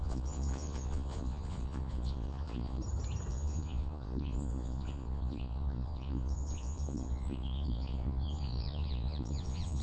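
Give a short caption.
Hoofbeats of a ridden horse moving around a sand arena.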